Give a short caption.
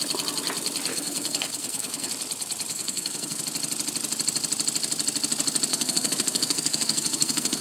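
Small homemade single-cylinder oscillating engine running on compressed air.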